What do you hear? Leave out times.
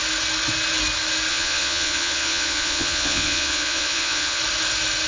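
Cordless drill running at a steady speed, spinning a cotton polishing mop as an aluminium engine case cover is held against it for buffing with compound: a constant whirr with a steady hum.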